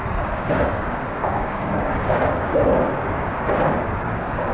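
Wind buffeting the camcorder microphone: a loud, steady rumble.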